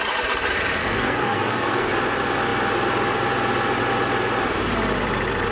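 Onan RV generator's gasoline engine running steadily just after being started from its start button. A faint steady whine sits over the engine from about one to four and a half seconds in.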